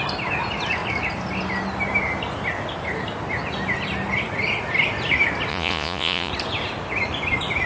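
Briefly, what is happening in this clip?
Small birds chirping in quick, continuous runs of short notes, faint against a steady outdoor hiss.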